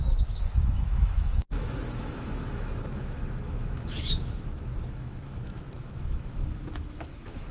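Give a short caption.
A car running, heard from inside the cabin as it sits at an intersection.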